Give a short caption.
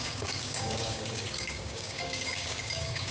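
A spoon stirring tea in a drinking glass.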